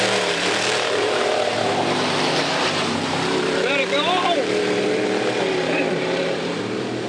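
Mud-racing pickup truck engines running hard at high revs, their note holding steady with a few small shifts in pitch. A voice calls out briefly about halfway through.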